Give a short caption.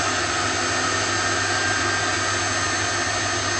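Steady background hiss with a constant low hum and a few fixed whining tones. It stays unchanged throughout.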